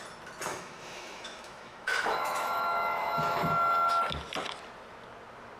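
Motorcycle ignition switched on: the electric fuel pump primes with a steady whine for about two seconds, with a few clicks just after it.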